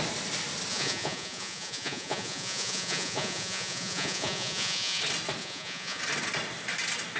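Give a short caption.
Aluminium foil food-container production line running: a steady low hum under continual metallic clicking and clatter, with hissing.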